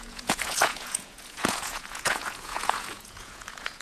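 Footsteps of sneakers on a dirt path littered with dry leaves and fallen fruit: about five separate, irregular steps.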